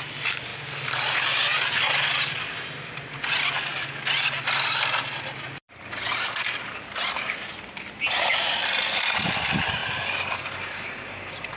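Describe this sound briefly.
Small electric motor of a toy RC off-road car running with a steady low whine while its tyres scrape and crunch over gritty dirt, rising and falling as it drives.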